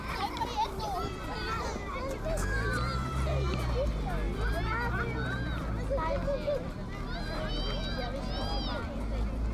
Koseški bajer, Ljubljana, Slovenija - Otroško igrišče zraven Koseškega bajerja
Lep, sončen dan, otroška igra. Posneto s Sony PCM-M10